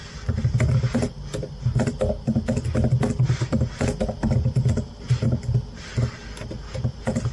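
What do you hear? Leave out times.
Fast typing on a laptop keyboard: quick runs of light key clicks with short pauses between them.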